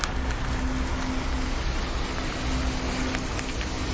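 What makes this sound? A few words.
car engine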